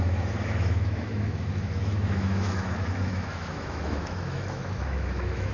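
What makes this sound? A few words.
bus engine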